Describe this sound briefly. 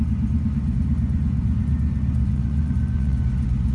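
LS V8 in a 1987 Chevy K10 idling just after starting, heard through Schoenfeld long-tube headers, Magnaflow straight-through mufflers and stainless true dual exhaust.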